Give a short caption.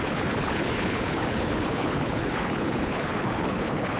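Wind rushing over the microphone while riding a Tufan Istiqlal 250 motorcycle, with the bike's engine running steadily underneath.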